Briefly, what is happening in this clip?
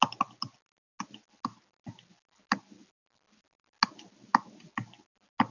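Stylus pen tapping and clicking on a touchscreen while handwriting.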